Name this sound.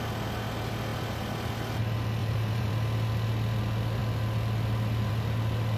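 engine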